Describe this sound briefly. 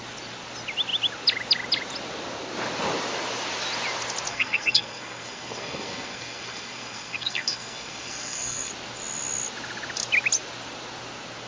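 Birds chirping in the background.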